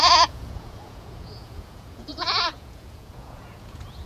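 A goat bleating twice: two short wavering calls of about half a second each, the second about two seconds after the first.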